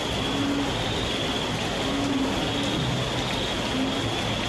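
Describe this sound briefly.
Moderate night rain falling steadily.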